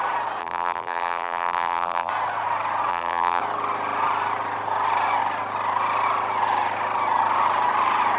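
Thousands of sandhill cranes calling at once: a dense, continuous chorus of overlapping calls.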